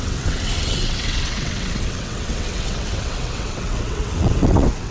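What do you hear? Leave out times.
Busy road traffic passing close by: motorcycles, scooters, autorickshaws, cars and buses.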